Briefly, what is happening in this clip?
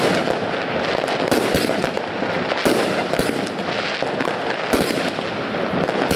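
Small consumer firework cakes firing shot after shot: a dense, continuous run of launch thumps, bangs and crackling star bursts with no pauses.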